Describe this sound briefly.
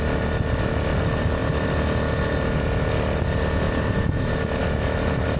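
Yamaha Grizzly ATV engine running steadily at cruising speed, with a low wind rumble on the microphone.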